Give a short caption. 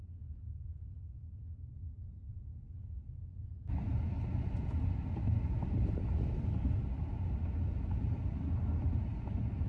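Car cabin noise while riding: a steady low rumble of engine and tyres on the road.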